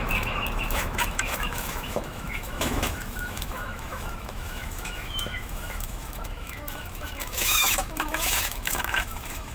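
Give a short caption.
Dry grass-flower broom bristles rustling and crackling, with the rasp of a plastic binding strip, as a small broom is bound by hand.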